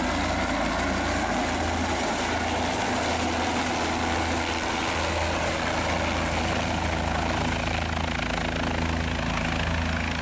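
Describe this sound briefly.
Bell 407 helicopter coming in to land: a pulsing low beat from its four-blade main rotor.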